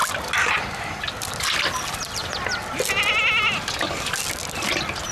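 Freshly caught fish flapping in a shallow bowl of water, with several sharp splashes in the first two seconds. About three seconds in, a short, quavering animal call sounds in the background.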